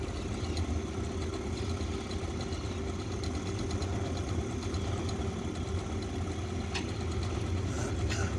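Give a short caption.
Boat's outboard motor running steadily at an even pitch.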